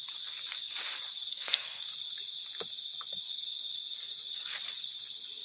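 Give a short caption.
Night insects calling in a steady high-pitched chorus of several held tones.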